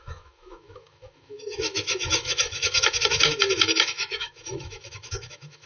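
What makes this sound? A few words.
scrubbing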